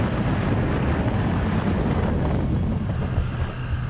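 Wind rushing over the microphone on top of a running ATV engine at trail speed. Near the end it gives way to the steadier low hum of a side-by-side's engine moving slowly.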